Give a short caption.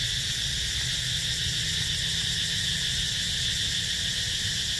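A steady, unbroken high-pitched insect chorus droning, with a low rumble beneath it.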